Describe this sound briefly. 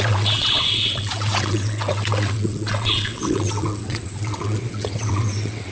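Legs wading through shallow flood water in a pond, with irregular splashing and sloshing. A steady low hum runs underneath and breaks off briefly a few times.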